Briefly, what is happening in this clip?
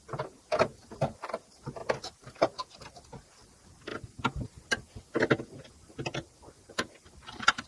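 Light, irregular clicks and taps of a motherboard being seated in a PC case and its small mounting screws being handled and turned by hand.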